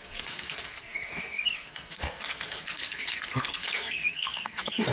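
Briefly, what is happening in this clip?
Forest ambience: a steady high-pitched insect drone under birds chirping again and again, with the rustle and crackle of leafy branches and dry leaf litter being handled close by.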